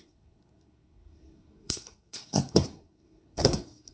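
Metal jewellery hand tools being handled while working wire: four short clicks and knocks in the second half.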